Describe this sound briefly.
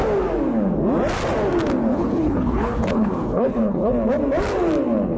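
Several superbike engines being revved hard over and over, their pitch sweeping up and down in overlapping rises and falls, with a few sharp cracks among them.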